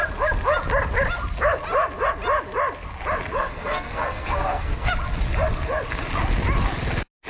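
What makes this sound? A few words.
dog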